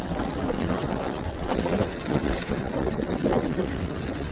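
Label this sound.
boat engine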